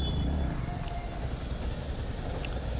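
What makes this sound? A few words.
motorcycle engine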